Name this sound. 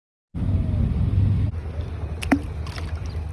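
microphone rumble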